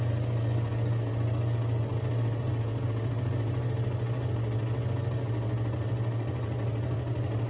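Suzuki GSX-S150's stock single-cylinder four-stroke engine idling steadily while the motorcycle stands in traffic.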